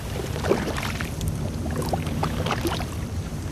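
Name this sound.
kayak paddle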